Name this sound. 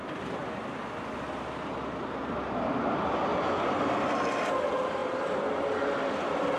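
tram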